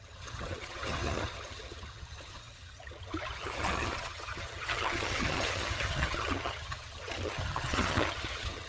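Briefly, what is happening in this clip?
Small sea waves washing and splashing.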